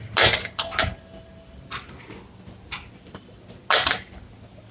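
Metal knitting needles clicking and scraping against each other as plain knit stitches are worked in wool: scattered soft clicks, the loudest about half a second in, a couple more around a second, and a short cluster near four seconds.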